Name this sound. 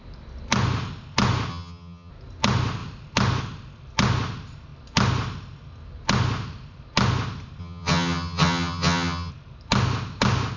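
pistol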